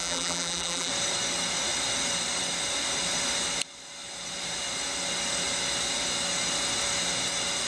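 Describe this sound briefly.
Hyundai-Kia SKT21LMS CNC turning centre running a cutting cycle.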